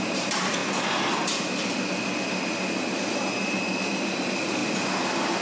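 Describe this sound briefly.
High-speed stretch film production line running.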